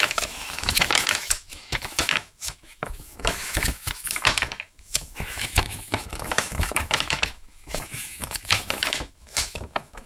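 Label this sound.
magazine pages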